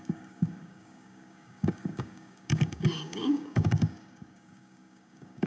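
Computer keyboard being typed on: a few separate keystrokes, then a quick run of keys in the middle and one more near the end, as a number in the code is deleted and retyped.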